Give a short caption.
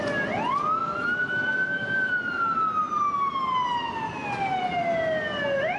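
Traffic and idling-engine noise with a steady low hum.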